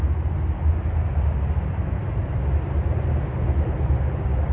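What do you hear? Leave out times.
Highway traffic: a steady low rumble of a semi truck and cars driving past on the interstate.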